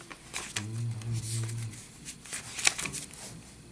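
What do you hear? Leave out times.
Paper pages being flipped: soft rustling with several sharp page snaps.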